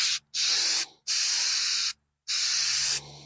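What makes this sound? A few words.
spray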